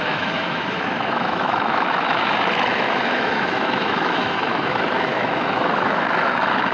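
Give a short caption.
US Coast Guard MH-65 Dolphin helicopter flying low: steady rotor and turbine noise from its twin turboshaft engines and Fenestron ducted tail rotor. It swells and eases several times as the helicopter moves about.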